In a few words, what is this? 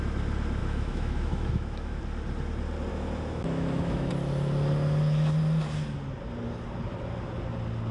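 car engine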